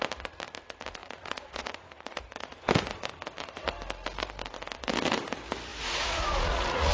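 Fireworks display: a dense crackle of many small pops from the bursting shells, with one loud bang about three seconds in. In the last few seconds a louder, continuous rushing rumble builds.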